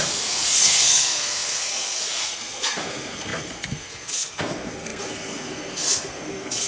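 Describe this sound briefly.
Sawmill machinery running with a steady hum while a large log is moved in crane slings.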